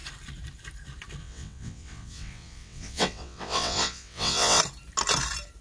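Household utensils and pots being handled: after a quiet start, a handful of short clinks, knocks and scraping clatters in the second half.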